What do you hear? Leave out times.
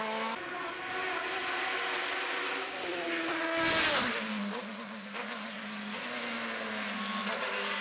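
Racing car engines on a hill climb, several cars in turn, revving hard and changing gear, the pitch rising and dropping repeatedly.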